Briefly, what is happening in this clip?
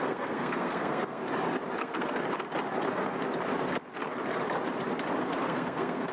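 A 12-inch gauge miniature ride-on train rolling along its track, heard from aboard: a steady rumble of the cars on the rails with irregular clicks from the wheels.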